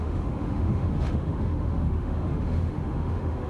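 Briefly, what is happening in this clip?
Car interior road noise while driving: a steady low rumble of engine and tyres.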